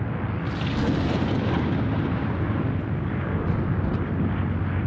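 Airliner flight-deck noise in flight: a steady rushing of airflow with a low hum beneath it. About a second in, a sharper hiss swells for about a second, then settles back.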